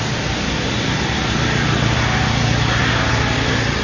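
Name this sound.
background noise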